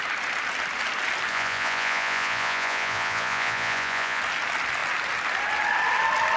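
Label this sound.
crowd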